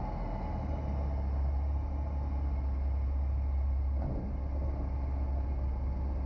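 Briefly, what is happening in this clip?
Single-engine propeller airplane's piston engine and propeller drone steadily, heard from inside the cockpit.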